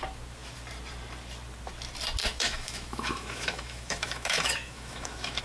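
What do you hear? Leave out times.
Small metallic clicks and clinks of hand work on a scroll saw's lower blade holder, with a snap-off utility knife scraping tape off it. A handful of sharp clicks come spread out.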